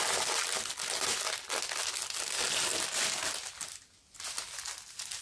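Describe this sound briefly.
Thin plastic crinkling and crackling as hands handle a strip of small sealed plastic bags of diamond-painting drills.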